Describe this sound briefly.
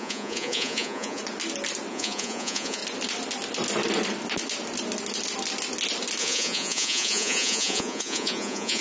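A tadka of chilies and curry leaves sizzling and crackling in hot oil in an iron kadhai, with a metal spoon scraping and knocking against the pan.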